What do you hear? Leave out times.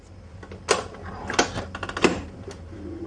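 A few clicks.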